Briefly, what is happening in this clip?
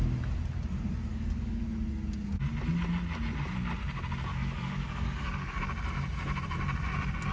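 Infiniti G35 sedan's 3.5-litre V6 exhaust with the muffler deleted for blast pipes (resonator and cats kept), heard from inside the cabin while driving. The engine note rises in pitch as the car accelerates and drops back several times over a steady rumble, with a rougher rasp during the longest pull.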